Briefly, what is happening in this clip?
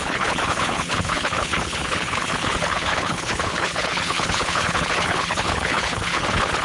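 Motorboat under way on open lake water: a steady rush of wind buffeting the microphone and water against the hull, over a low, steady engine hum.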